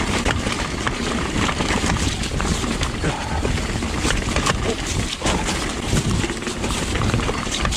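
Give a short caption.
Giant Trance full-suspension mountain bike descending fast on a wet, rocky trail: wind rumbling on the camera microphone, tyres hissing and splashing through standing water, and frequent clicks and clatters from the bike over rocks.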